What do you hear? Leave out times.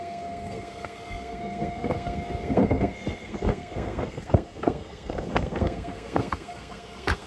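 Electric suburban local train running at speed, heard from inside the coach: wheels clacking over rail joints under a steady rush of noise and wind on the microphone. Steady humming tones run through it.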